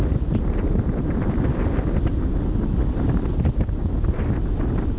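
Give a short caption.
Wind buffeting the microphone on a ship's bow, a heavy steady low rumble, over the wash of sea water with small splashes.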